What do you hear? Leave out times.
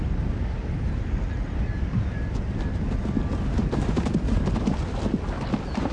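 Male lions attacking hyenas: a low rumble with scattered scuffling thuds.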